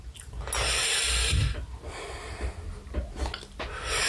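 A faint breath, one long exhale lasting about a second, starting just under a second in. A few soft clicks follow near the end.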